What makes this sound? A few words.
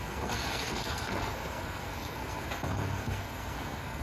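garbage truck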